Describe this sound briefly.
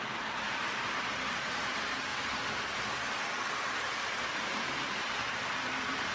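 Lionel LionChief James O-gauge model locomotive running on its track, the electric motor and wheels on the rails giving a steady, even running noise.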